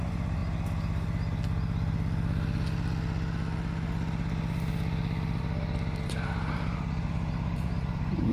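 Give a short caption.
Steady low engine hum running without a break.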